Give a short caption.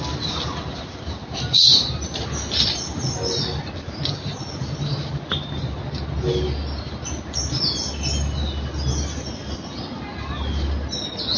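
Small birds chirping repeatedly in the surrounding trees.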